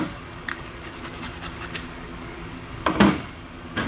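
Small metal parts clinking and clattering inside an old metal toolbox as they are rummaged through, with a run of light ticks and a few louder clatters, the loudest about three seconds in, over a steady low hum.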